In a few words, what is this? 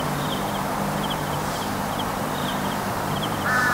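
crow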